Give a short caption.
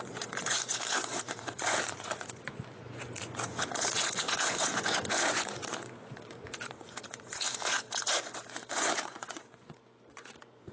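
Foil trading-card pack wrappers being torn open and crumpled by hand, a crinkling and tearing that comes in repeated irregular bursts with short pauses between.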